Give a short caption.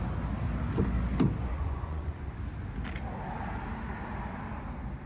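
Clicks and clunks from a pickup truck's rear canopy door and tailgate being opened.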